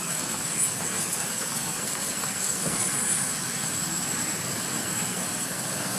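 Outdoor forest ambience: a steady high-pitched hum runs throughout, with a few faint short chirps and small ticks over a soft background hiss.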